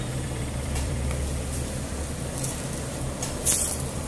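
Metal spatula scraping and tapping on a large iron tawa as parathas are turned, with one short, sharper scrape about three seconds in, over a steady low rumble.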